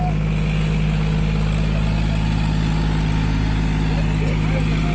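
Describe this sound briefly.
John Deere 5105 tractor's three-cylinder diesel engine running at a steady, constant speed while pulling a harrow through deep sand, with crowd voices over it.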